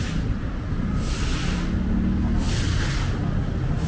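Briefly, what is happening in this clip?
Low street-traffic rumble.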